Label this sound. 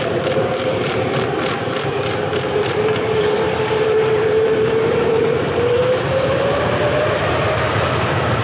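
jet engine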